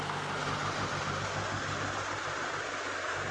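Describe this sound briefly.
JCB 2DX backhoe loader working its front bucket, its diesel engine running under a steady, loud mechanical clatter.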